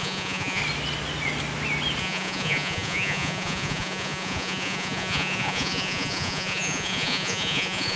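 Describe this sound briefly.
Birds chirping in the background, many short chirps scattered through, over a steady low hum.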